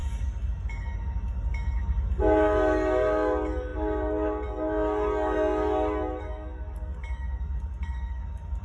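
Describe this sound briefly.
Freight train's lead diesel locomotive sounding its horn.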